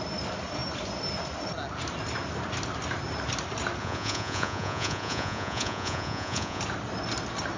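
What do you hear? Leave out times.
ZSL-31 open-cam paper cup forming machine running at production speed.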